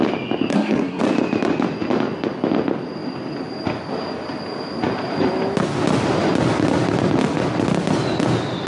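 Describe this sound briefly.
Aerial fireworks shells bursting in rapid succession.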